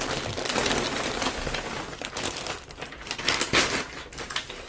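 Plastic poly mailer and the clear plastic bag inside it crinkling and rustling as the wrapped backpack is pulled out, a steady rustle at first and a few sharper crackles later.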